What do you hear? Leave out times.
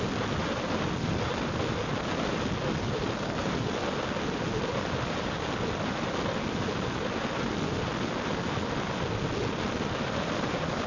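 In-flight audio from the onboard camera of an RC plane: a steady, loud rush of wind over the microphone, with the plane's brushless outrunner motor and 8-inch propeller running underneath it without a break.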